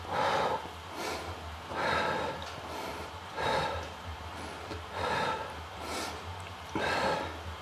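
A man breathing audibly while holding a deep hip stretch: faint, short breaths, about one a second.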